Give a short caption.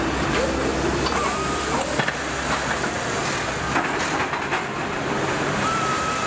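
Car assembly line noise: a steady hiss of running machinery.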